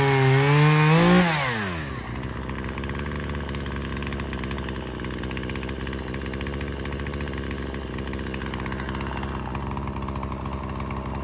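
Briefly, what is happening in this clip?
Chainsaw cutting wood at full throttle, its pitch dipping and recovering under load.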